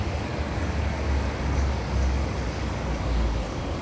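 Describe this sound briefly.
Street traffic running steadily.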